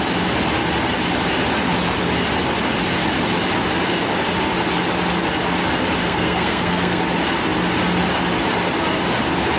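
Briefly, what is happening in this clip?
Corn milling machinery running steadily at work: a continuous loud machine noise with a constant low hum.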